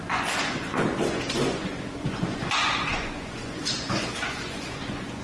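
Painter's tape being handled over a wooden canvas frame: several short rustles and light knocks as the tape is pulled taut and pressed down, the loudest about two and a half seconds in.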